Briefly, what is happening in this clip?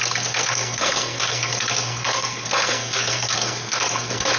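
Automated packet-making machine line running: rapid, dense mechanical clicking and rattling over a steady low hum.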